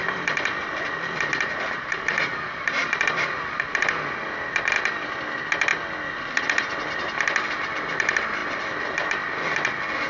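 Four-stroke enduro motorcycle engines, a Yamaha WR250F among them, idling steadily at the start line. Sharp clicks come in quick clusters about once a second.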